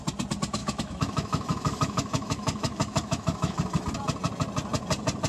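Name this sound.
tractor engine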